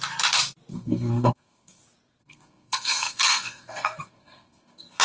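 Metal spoon and fork clinking and scraping against a plate of rice in a few short bursts, with one sharp clink near the end the loudest.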